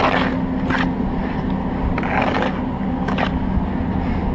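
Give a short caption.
Steel brick trowel scraping and cutting wet mortar on brick and block: a steady run of short, irregular scrapes and taps as bricks are buttered and laid. A faint steady low hum runs underneath.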